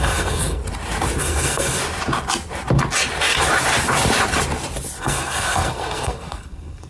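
Paper rustling and handling: a string of small scrapes and ticks that dies away about six and a half seconds in.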